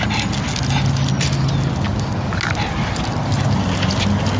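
A pug's claws and paws tapping on a paved path as it walks on a leash: a quick, uneven run of small clicks, with one sharper click about two seconds in.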